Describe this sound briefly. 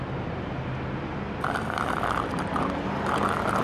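City street traffic: a steady low hum of traffic.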